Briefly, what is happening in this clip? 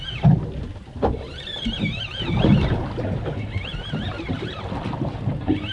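Fishing reel being cranked in spurts as a fish is pumped up on a bent rod: a wavering gear whine during each burst of winding, stopping briefly between bursts, with low thumps among the water and wind noise around the boat.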